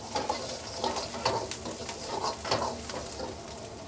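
Garlic, chopped ginger and green chillies sizzling in hot oil in a steel wok, stirred with a metal ladle that scrapes and clinks against the pan now and then.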